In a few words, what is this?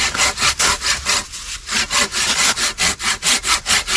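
knife on wood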